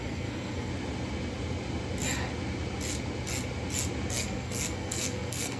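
Rhythmic rasping strokes, about two to three a second, starting about one and a half seconds in, over a steady low hum.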